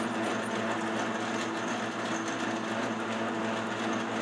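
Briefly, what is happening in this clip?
Metal lathe running under power as its tool cuts a metal workpiece: a steady whine from the motor and gears, with cutting noise.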